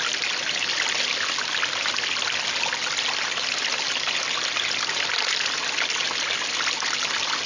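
Small garden pond waterfall: water trickling and splashing steadily over stones into the pond, with a brief louder splash about five seconds in.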